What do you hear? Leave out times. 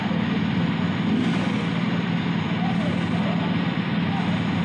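Motorcycle engine idling steadily.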